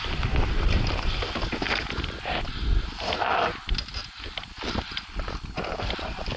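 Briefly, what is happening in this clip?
Mountain bike rolling down a rocky forest singletrack: a steady rush of tyre and air noise with a dense, irregular clatter of knocks as the wheels hit rocks and roots and the frame and camera mount rattle.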